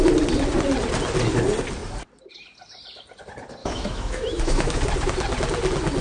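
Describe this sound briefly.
Domestic pigeons cooing, a low wavering call repeated.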